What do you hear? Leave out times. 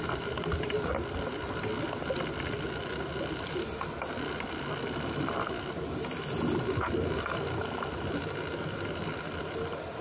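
Underwater sound picked up by a diver's camera: a steady hiss of water with a faint hum and scattered clicks.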